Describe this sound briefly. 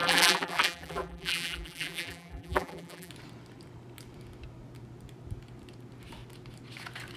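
Paper and the plastic backing film from a Xyron adhesive sheet crinkling and rustling as cardstock panels are peeled free and handled.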